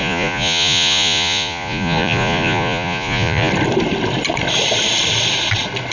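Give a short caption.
Scuba regulator breathing underwater.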